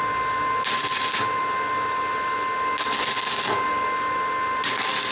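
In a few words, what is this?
welding arc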